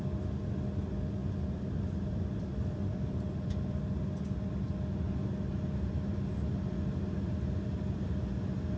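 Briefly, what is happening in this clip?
Cabin noise of an Embraer 175 taxiing after landing: the GE CF34 turbofans and cabin air give a steady hum with a low tone.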